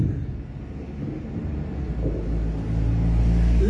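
A low, steady rumble that grows louder over the last couple of seconds.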